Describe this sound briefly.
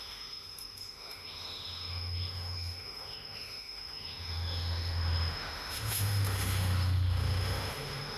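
An insect's steady high-pitched trill runs throughout, over soft handling of plastic plant pots and soil.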